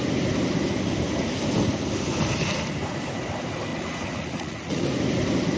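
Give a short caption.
Ocean waves washing in with wind buffeting the microphone.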